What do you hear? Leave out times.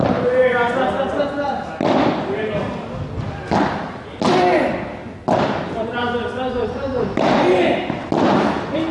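A long padel rally.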